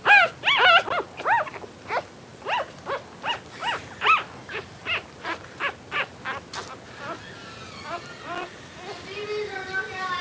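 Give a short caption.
Newborn Cavalier King Charles spaniel puppy crying.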